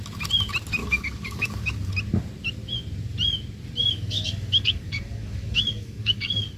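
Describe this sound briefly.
Young sooty-headed bulbul chirping.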